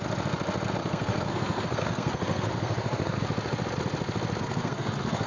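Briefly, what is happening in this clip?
Two small single-cylinder air-cooled petrol engines running together at a steady speed: a new Lifan 8 hp KP230 and a 7 hp Brait engine in a homemade mini tractor.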